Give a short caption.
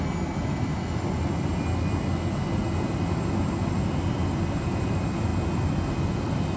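Steady engine and propeller drone of a floatplane, heard inside its cabin as it descends toward a water landing.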